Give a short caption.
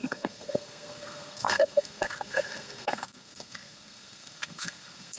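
Pen scratching on paper in short, faint bursts of strokes as words are handwritten, with brief pauses between words.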